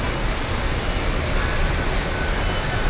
in the MRT entrance, Rainy streets, Sony PCM D50 + Soundman OKM II
Taipei City, Taiwan, 30 September 2013, ~18:00